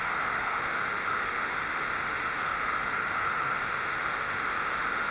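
Onboard sound of a Wolf GB08 Honda sports prototype at speed on a straight: the engine note climbs slowly under a heavy, steady rush of wind over the open cockpit.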